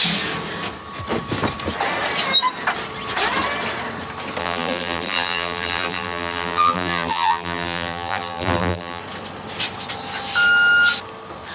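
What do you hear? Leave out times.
Heil electric side-loader refuse truck working its automated arm.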